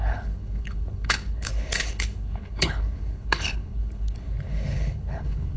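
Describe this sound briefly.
Pani puri being eaten: crisp fried puri shells crunching and cracking as they are bitten and chewed, with irregular sharp crackles between softer chewing.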